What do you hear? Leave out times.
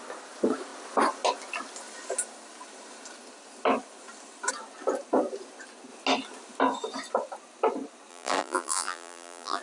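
Wooden spoon stirring chunks of vegetable and water in a stew pot: scattered short knocks and scrapes against the pot.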